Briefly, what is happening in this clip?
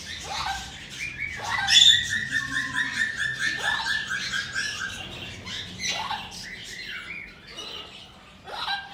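Green-cheeked conures chirping: a string of short chirps.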